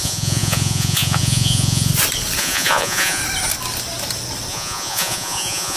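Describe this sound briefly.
Pruning shears snipping through citron stems.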